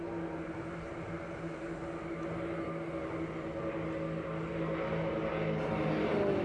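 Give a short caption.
Propeller engines of a formation of Extra 330LX aerobatic aircraft droning overhead.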